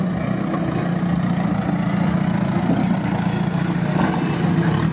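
Off-road trial buggy's engine running at fairly steady, low revs as the 4x4 crawls over rocks.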